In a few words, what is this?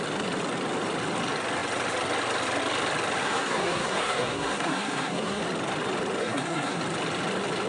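motorcycle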